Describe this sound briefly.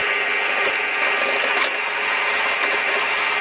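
Pillar drill turning a hole saw that cuts through a metal gasket plate, in steady stretches broken by abrupt stops and restarts.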